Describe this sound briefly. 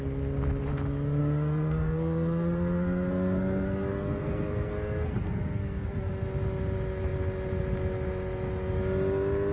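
Motorcycle engine under way, its pitch rising and falling with the throttle, with several quick drops in pitch as it shifts gear, over a steady low rush of wind.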